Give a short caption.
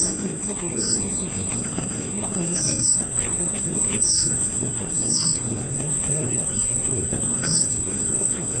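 Insects droning on one steady high note, with a run of short, thin, falling cheeps from nestling birds in the nest.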